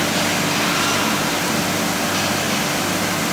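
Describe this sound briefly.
CNC nesting router running: a steady spindle whine over an even machine hum.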